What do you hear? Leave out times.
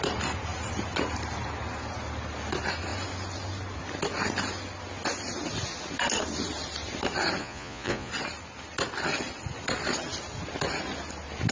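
Short-handled mattock chopping into dry, stony soil.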